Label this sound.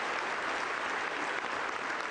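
applause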